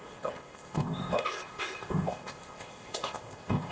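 A metal ladle knocks twice against the rim of a large aluminium cooking pot while thick khichda is stirred: once about a second in and once near the end. Between the knocks comes a short horn-like toot.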